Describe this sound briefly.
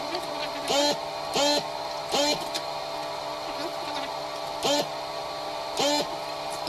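Steady electrical hum made of several fixed tones.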